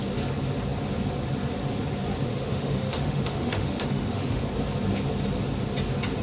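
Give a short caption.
Metal tongs and a knife clicking and scraping against a steel wire rack as whole fried chickens are handled and cut, in quick irregular clicks over a steady low machine hum.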